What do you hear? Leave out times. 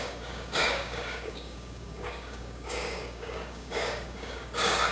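A man's effortful breathing.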